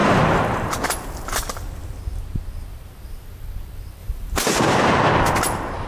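Two shots from a bolt-action Mauser rifle firing 8mm Mauser steel-case, steel-core ammunition, about five seconds apart, each followed by a long echo dying away. Between and after the shots come sharp metallic clicks of the bolt being worked to chamber the next round.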